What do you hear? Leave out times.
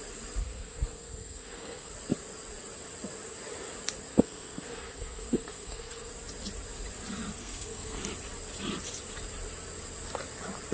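Honey bees buzzing around an open Langstroth hive, a steady hum throughout.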